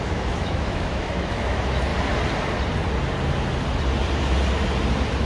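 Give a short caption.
Steady road-traffic rumble, deep and continuous, with an even hiss over it.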